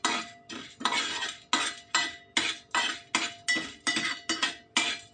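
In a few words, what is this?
spoon stirring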